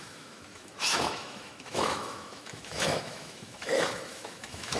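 Puppeteers voicing a horse's breathing for a life-size horse puppet: five short, breathy huffs, about one a second.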